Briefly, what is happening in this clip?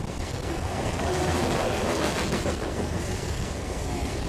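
Loud, steady sound of a freight train's cars rolling past close by: covered hoppers and tank cars rumbling along, their wheels clicking and clattering over the rail joints.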